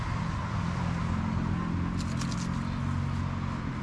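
Road traffic with a car engine running close by, a steady low hum. A few short crackles come a little past the middle.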